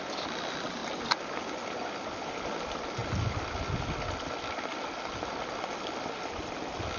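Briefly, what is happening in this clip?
Steady rushing outdoor background noise, with a couple of faint ticks.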